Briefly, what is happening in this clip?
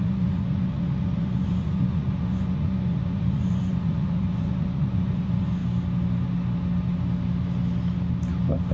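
A steady low hum, like a motor or fan running, at an even level throughout.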